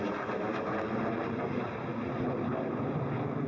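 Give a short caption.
Jet noise from a pair of F-16 fighters passing overhead, their single turbofan engines giving a loud, steady roar.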